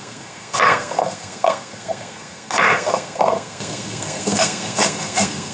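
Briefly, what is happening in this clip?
Knife chopping on a wooden cutting board.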